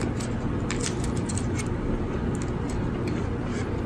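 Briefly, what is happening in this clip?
Light clicks and ticks as the circuit board and small parts are handled on a work mat.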